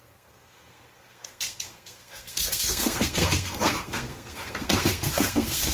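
Two dogs playing roughly, vocalising and scuffling, starting suddenly about two and a half seconds in. Before that, only a steady low air-conditioner hum.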